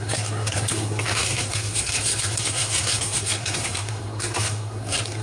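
Plastic bag crinkling and crackling in the hands as its contents are shaken out into a bowl: a quick, irregular run of crackles. A steady low hum runs underneath.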